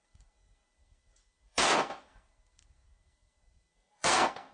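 Two handgun shots about two and a half seconds apart, each a sharp, very loud report with a short echoing tail.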